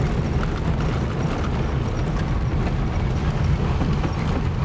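Car on the move: a steady low rumble of road and wind noise, with small irregular knocks and rattles through it.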